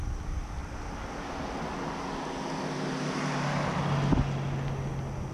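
A car drives past, its engine and tyre noise swelling to a peak about three and a half seconds in and dropping in pitch as it goes by, with a short sharp knock at the moment it passes. Wind noise rumbles on the microphone.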